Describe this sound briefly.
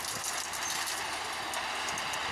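John Deere 6930 tractor's six-cylinder diesel running steadily under load as it pulls a Claas Liner 2600 twin-rotor rake through cut grass.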